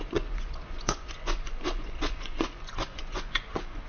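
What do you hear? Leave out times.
Close-miked chewing and biting of spicy shrimp on skewers, with many irregular crunchy clicks and wet mouth sounds.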